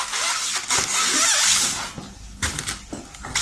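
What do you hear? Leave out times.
Toy packaging being handled: cardboard and plastic scraping and rustling, with sharp clicks as cable ties holding the toys are snipped.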